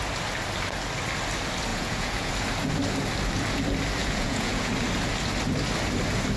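Steady rain falls throughout during a thunderstorm. From about two and a half seconds in, thunder rumbles low in uneven pulses.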